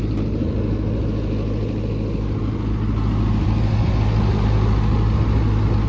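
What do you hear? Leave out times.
Isuzu diesel engine of a John Deere 135C excavator running steadily, growing louder and softer in turn.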